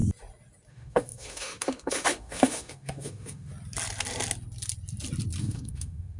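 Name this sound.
plastic packet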